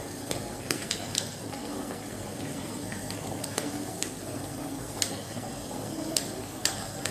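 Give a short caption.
Curry gravy boiling steadily in a pot with a low bubbling, while a knife cutting set gram-flour patod gives scattered sharp clicks against the metal pan.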